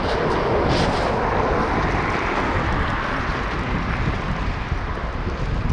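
Wind buffeting the microphone of a camera on a moving bicycle, with a car overtaking on the wet road: the hiss of its tyres on wet tarmac swells and then fades over a few seconds.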